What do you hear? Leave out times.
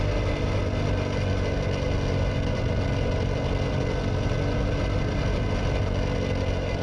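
Briggs & Stratton LO206 single-cylinder four-stroke kart engine running at racing speed, heard up close from on board the kart, loud and steady with its pitch rising and dipping slightly through the corners.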